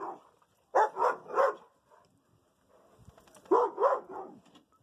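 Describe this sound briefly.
Dogs barking in rough play.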